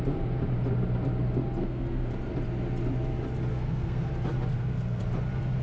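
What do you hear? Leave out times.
McCormick MC130 tractor engine running steadily under load, heard from inside its cab, as it pulls a 32-disc harrow through the field.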